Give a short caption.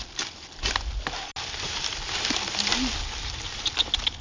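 Dry leaves, twigs and brittle bracket fungus crackling and snapping as they are handled, broken and trodden on: a dense, irregular run of sharp cracks and clicks.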